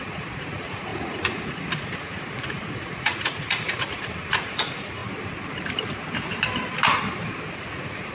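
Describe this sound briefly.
About a dozen light glass clicks and clinks as laboratory glassware (test tubes, funnel) is handled at a metal test-tube rack.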